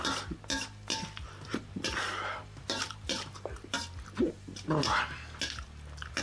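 A metal utensil stirring and scraping through pasta in a large stainless-steel mixing bowl, with repeated sharp clinks against the bowl's sides.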